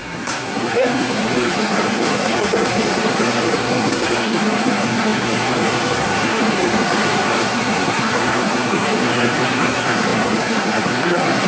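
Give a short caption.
Countertop blender running, puréeing cooked strawberries and raspberries into a coulis.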